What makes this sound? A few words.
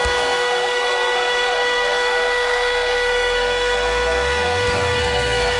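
fire engine siren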